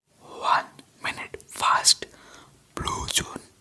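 ASMR mouth sounds made close to the microphone: four quick breathy, whispery bursts, with sharp mouth clicks between them.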